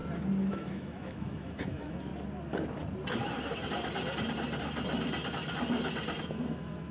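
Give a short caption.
Indistinct voices.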